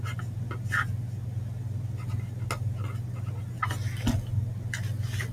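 Pen scratching and tapping faintly on paper as a short formula is written out, in scattered short strokes, with a soft knock about four seconds in, over a steady low hum.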